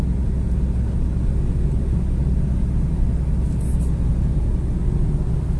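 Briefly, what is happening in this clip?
A car driving along a paved road: steady low rumble of engine and tyres.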